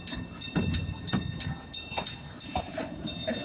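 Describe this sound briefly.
Open passenger coach of a steam train running with a quick, regular clicking from the running gear.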